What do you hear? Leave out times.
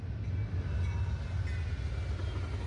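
Amtrak passenger train of Superliner bilevel cars passing: a heavy low rumble and the noise of wheels on rail, with faint high tones.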